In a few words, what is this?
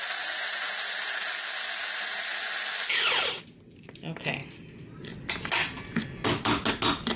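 food processor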